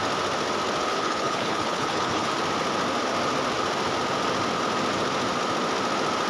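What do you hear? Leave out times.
Diamond multi-head computerized embroidery machine running, its many needle heads stitching together in a steady, dense mechanical clatter with a constant high whine.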